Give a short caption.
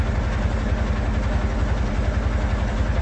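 Motorboat engine running steadily with a low, rapid throb.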